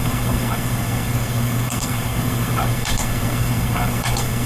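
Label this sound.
computer mouse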